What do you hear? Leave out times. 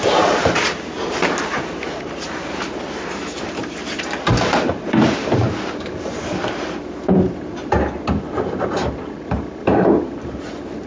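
Cordless drill backing out the screws that hold a countertop to the base cabinets.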